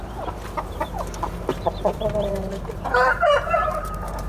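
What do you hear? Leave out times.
Chickens clucking in a quick run of short notes.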